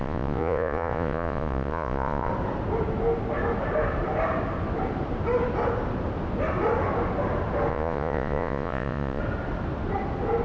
This is a recording in a forrest near to Loncoyén. I used Sennheiser MS microphones (MKH8050 MKH30) and a Sound Devices 633.